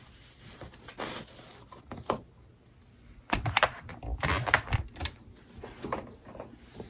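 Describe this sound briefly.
Fabric rustling and soft knocks of a mattress topper being handled as its elastic corner straps are pulled over the mattress.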